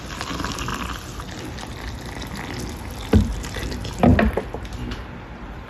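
Hot water pouring from a kettle into a paper cup of instant ramen, a soft steady pour, with two knocks about three and four seconds in.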